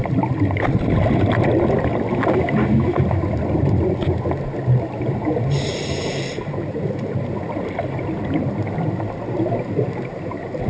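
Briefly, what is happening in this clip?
A scuba diver breathing through a regulator underwater.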